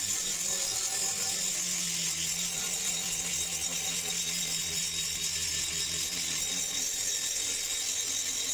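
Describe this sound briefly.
Handheld angle grinder running steadily, its abrasive disc grinding along the steel edge of an old meat cleaver.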